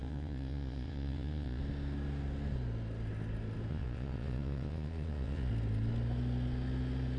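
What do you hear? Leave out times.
ATV (quad bike) engine running under way on a gravel trail. It holds a steady note that steps up and down a few times as the rider speeds up and eases off.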